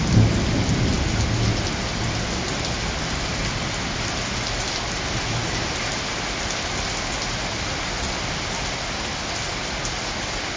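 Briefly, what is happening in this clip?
Steady rain falling on garden foliage and lawn during a thunderstorm.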